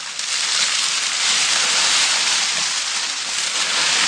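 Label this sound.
water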